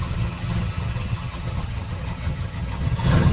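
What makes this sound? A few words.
V8 engine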